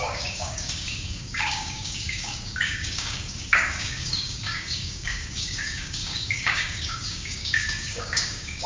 Palysiu pond, Lithuania, in the well
some well at the pond. small omni mics inside
Utenos apskritis, Lietuva, 26 April 2020